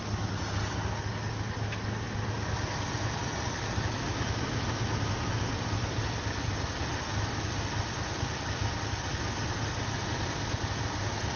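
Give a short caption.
1978 Ford F-150's engine idling steadily.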